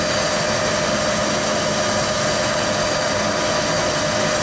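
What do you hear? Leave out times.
Milling machine spindle starting abruptly and running with a steady whine while its cutter machines a brass sphere held in a fixture.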